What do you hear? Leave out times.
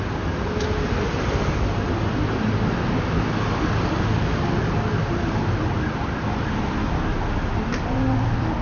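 City road traffic.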